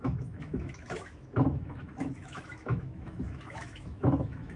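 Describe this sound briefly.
Panasonic top-loading washing machine agitating a load of laundry in water.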